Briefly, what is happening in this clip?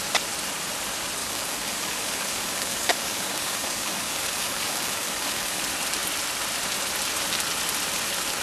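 Sliced onions sizzling in a frying pan: a steady, even hiss with a couple of faint pops.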